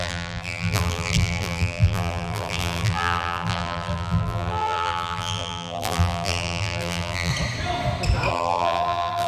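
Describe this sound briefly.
Badminton doubles rally on a wooden court in a large echoing hall: frequent sharp racket strikes on the shuttlecock, thumping footsteps and shoes squeaking on the floor, with players' voices in the background.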